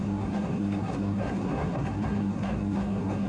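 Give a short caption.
Midea front-loading washing machine in its rinse cycle: the drum turning with wet clothes and water sloshing inside, small irregular knocks, over a steady low hum.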